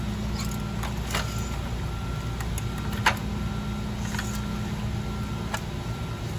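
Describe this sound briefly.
Scattered clicks and light knocks of a plastic toy tank's body and parts being handled as its top is taken off, over a steady low hum.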